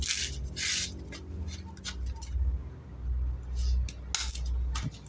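Fresh green corn husks being cut with a kitchen knife and torn off the ears: irregular crisp rips and rustles, a few louder strokes among them.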